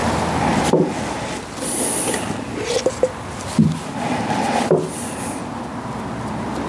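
Gloved hands handling a steel stud: rubbing it clean with a rag, then working an anti-seize brush over it. Soft rubbing, with a few small knocks and clicks.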